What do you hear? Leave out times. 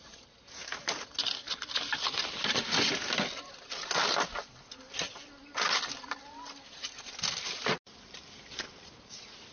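Bamboo poles and split bamboo strips clattering and knocking as they are dropped and handled, with dry rustling and scraping of bamboo against bamboo and grass in between.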